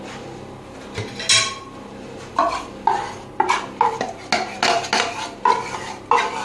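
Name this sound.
spoon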